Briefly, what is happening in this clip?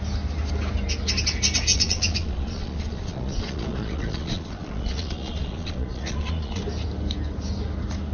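Hands crinkling and tearing plastic-foil candy wrappers in several short bursts, with a few sharp clicks and taps of plastic candy sticks and packets.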